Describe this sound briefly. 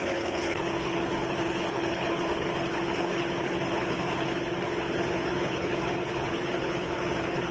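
Combine harvester running while cutting and threshing rice.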